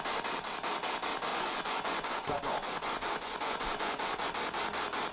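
Spirit box sweeping through radio stations: a steady hiss of static chopped by fast, even clicks, about five or six a second. A brief snatch of broadcast sound comes through, which the investigators read as the word "skandal".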